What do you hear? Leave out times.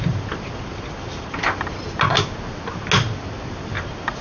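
Sharp metal clicks and clinks from adjusting the jaws of a four-jaw lathe chuck to true up a welded shaft.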